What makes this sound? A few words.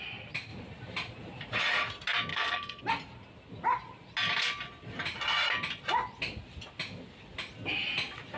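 rebar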